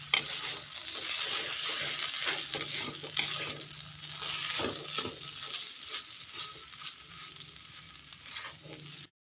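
Grated coconut and spice paste stir-frying in oil in a wok: a steady sizzle with the scrape and occasional clink of a metal spatula against the pan. The sizzle fades, then cuts off suddenly near the end.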